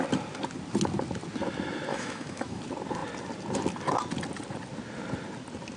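Scattered rustling and crackling of dry leaves and twigs underfoot, with a sharper snap about four seconds in.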